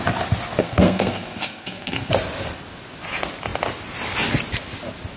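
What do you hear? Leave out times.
A graphic novel being opened and its paper pages handled and turned: irregular rustling and light clicks.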